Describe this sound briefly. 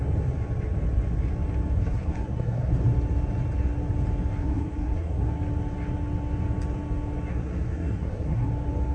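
Kanazawa Seaside Line driverless rubber-tyred guideway train running along its elevated track, heard from inside the car. A steady low rumble runs under a motor whine made of several tones.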